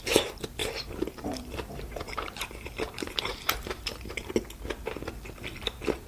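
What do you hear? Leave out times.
Close-miked mukbang chewing of spicy tteokbokki rice cakes and fish cake, with many short wet mouth clicks scattered throughout.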